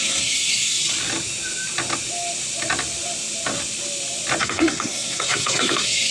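Metal hand tool clicking and clinking on a brake caliper bolt as it is worked loose, with a quick run of clicks in the second half over a steady hiss.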